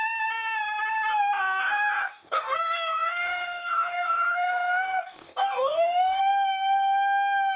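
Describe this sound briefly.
Husky howling.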